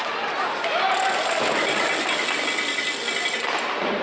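Ice hockey game sound in an arena: indistinct voices from the stands mixed with sharp clicks and knocks from sticks and puck in play.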